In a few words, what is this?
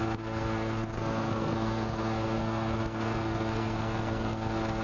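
motorcycle engine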